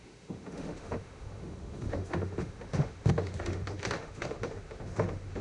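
A kayak being paddled and pushed through a flooded, brushy creek: a run of knocks, splashes and scrapes, with two heavier thumps about three seconds in.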